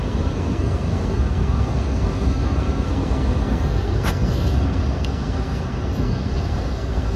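Steady low rumble of distant city traffic, with a single sharp click about halfway through.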